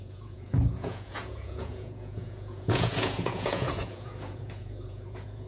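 Hands working fresh noodle dough on a kitchen countertop: a single thump about a second in as the dough is set on the counter, then about a second of rustling and scraping near the middle as the cut noodles are swept together.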